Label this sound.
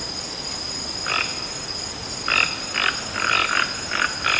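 toucan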